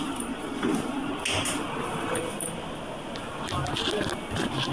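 A steady hum of machinery, with one sharp click about one and a half seconds in and a quick run of clicks and taps near the end, as people pass through a door into a working cinema projector room.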